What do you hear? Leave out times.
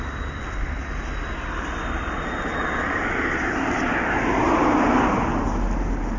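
Road traffic: several cars pass one after another, each swelling and fading.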